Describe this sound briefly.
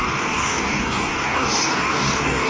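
Small birds chirping in a long run of short, high calls, pausing now and then, over faint steady background noise.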